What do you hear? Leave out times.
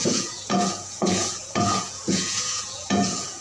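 Wooden spatula stirring and scraping dry spices (coriander, red chili, turmeric, fenugreek, cumin) frying in oil in a non-stick pan, knocking against the pan with each stroke over a light sizzle.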